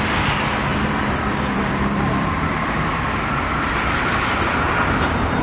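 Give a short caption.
Steady city road traffic, engines running with a low hum under a wide hiss.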